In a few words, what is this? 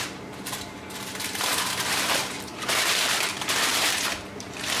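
aluminium foil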